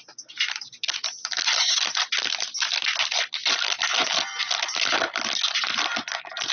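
Foil wrapper of a Panini Prizm basketball card pack being torn open and crinkled by hand, a dense run of crackling and tearing that starts about half a second in.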